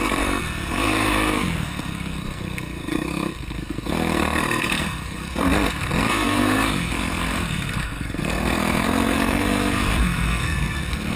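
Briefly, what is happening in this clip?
Dirt bike engine ridden off-road, revving up and dropping back again and again as the throttle is worked, with occasional knocks and rattles.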